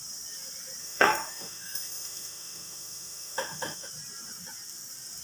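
Metal utensils clinking while ghee is spread on a paratha on the tawa: one sharp knock about a second in, then two light ringing taps around three and a half seconds in. A steady high hiss runs underneath.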